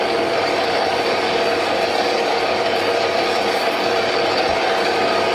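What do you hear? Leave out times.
Bernardo P 600 G metal lathe running while a parting-off blade cuts steadily into a spinning stainless-steel bar: an even machining sound over the machine's steady whine, with no chatter.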